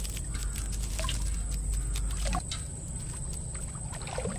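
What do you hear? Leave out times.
Water splashing and dripping as a wet china duari net trap is handled and shaken out into a pot in shallow water, with irregular small splashes and taps.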